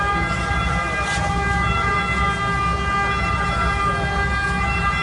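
A continuous warning tone held at one steady pitch, with several overtones, over a steady low engine rumble.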